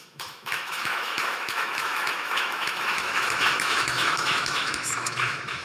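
Audience applauding: many hands clapping, starting about half a second in and tapering off near the end.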